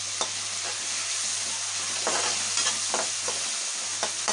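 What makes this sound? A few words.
frying pan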